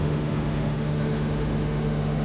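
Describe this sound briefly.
Hushed snooker-arena room tone between shots: a steady low hum with an even hiss, and no cue or ball clicks.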